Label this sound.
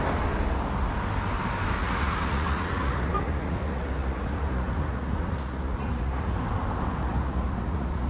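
road traffic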